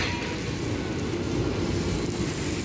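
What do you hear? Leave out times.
Steady machinery noise of a steel fabrication shop.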